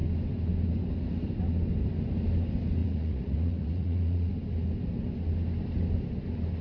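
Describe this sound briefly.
Steady low rumble of a 1998 Sea Ray 330 Sundancer cruiser running under power at an even cruising speed, engines and passage through the water blended into one drone with no changes in pace.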